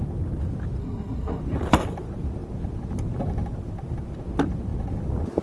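Steady low rumbling noise on a fishing boat, with a few sharp clicks or knocks, the loudest a little over one and a half seconds in.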